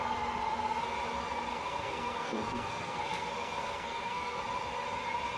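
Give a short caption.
Small electric drive motor of a toy remote-control car whining steadily as the car drives across a concrete floor.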